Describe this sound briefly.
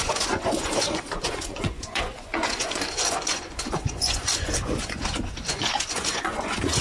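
A Cane Corso and a German Shepherd play-fighting: irregular scuffling and clicking, with the rattle of the Cane Corso's leash chain, mixed with the dogs' short play vocalisations.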